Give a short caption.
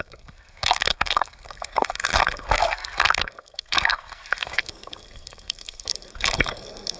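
Water sloshing and gurgling around a camera held underwater.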